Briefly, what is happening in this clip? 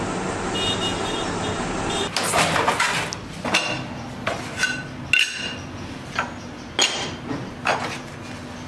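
A steady hiss.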